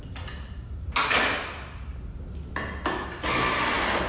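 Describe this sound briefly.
Impact wrench run in short bursts to take the hub off a tracked ATV's track system.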